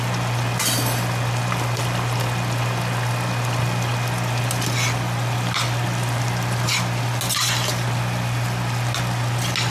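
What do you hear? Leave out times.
A metal ladle stirs a stew of bottle gourd and tuna in a stainless steel pot, clinking and scraping against the pot about a dozen times at irregular intervals. A steady low hum runs underneath.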